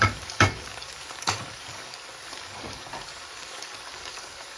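Sliced onions sizzling in oil in a red enamelled frying pan, with a few sharp knocks of a wooden spoon against the pan in the first second and a half as they are stirred. After that the sizzle runs on steadily.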